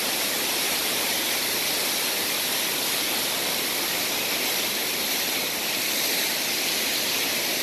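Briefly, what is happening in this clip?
Floodwater released from a dam's outlet works: turbulent whitewater churning below the concrete outlet makes a steady, unbroken rush. This is a heavy release, with the lake 15 ft above normal.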